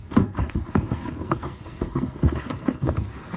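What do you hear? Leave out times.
A cardboard box being opened by hand: taped flaps pried and pulled apart, the cardboard scraping and creasing in a string of irregular clicks and rustles.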